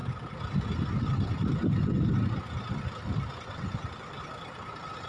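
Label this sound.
truck engine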